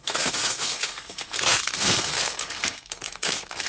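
Clear plastic wrapping around a folded fabric crinkling and rustling as it is handled. Starts about a quarter second in and goes on in uneven crackles.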